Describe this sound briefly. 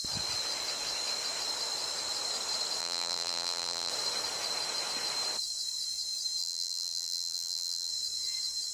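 Steady, high insect chorus with a fast, even pulse.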